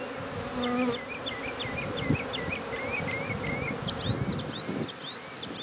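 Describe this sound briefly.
A swarm of honey bees buzzing in a steady hum around a frame held over a nuc box.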